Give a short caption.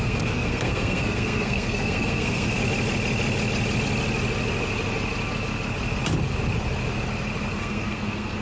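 Scania G420 truck's six-cylinder diesel engine idling steadily, with a steady high whine alongside.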